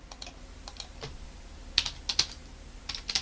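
Typing on a computer keyboard: a few scattered key clicks, then quicker runs of keystrokes in the second half.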